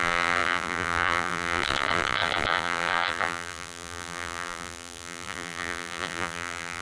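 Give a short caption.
Skis scraping and chattering across a hard, icy piste, with many sharp clicks from the edges: blunt skis skidding on ice. The scraping comes in two long stretches with a quieter glide in between.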